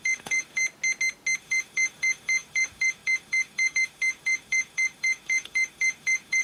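Fluke 87V multimeter's continuity beeper giving short, evenly spaced beeps at one steady pitch, about four a second. A continuity tester is pulsing a short across its probes, and each beep is the meter catching one of the shorts.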